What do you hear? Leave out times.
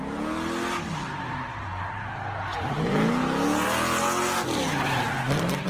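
Drift car's engine revving up and falling back again and again as the car slides.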